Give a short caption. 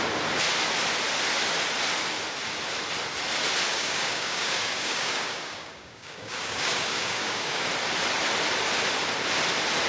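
Hurricane Ike's wind blowing hard in gusts that rise and fall.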